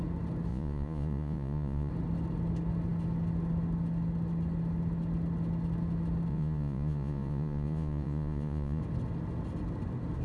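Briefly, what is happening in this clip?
Airbus A319 cabin noise during descent: steady rushing airflow and engine rumble heard from a window seat.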